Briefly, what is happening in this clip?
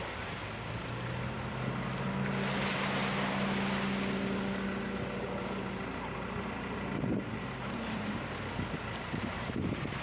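Surf breaking and washing up the slipway, in several swelling surges, with wind buffeting the microphone.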